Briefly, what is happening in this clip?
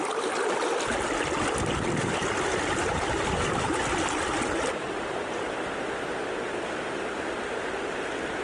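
Gallatin River water rushing steadily over shallow riffles.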